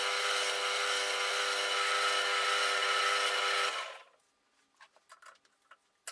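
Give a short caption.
Metal lathe running and winding spring steel (piano) wire onto a mandrel in the chuck to form a coil spring.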